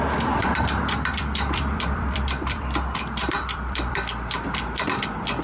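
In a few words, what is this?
bearing press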